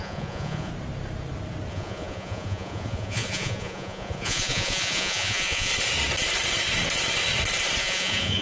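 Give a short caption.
Cordless impact wrench hammering.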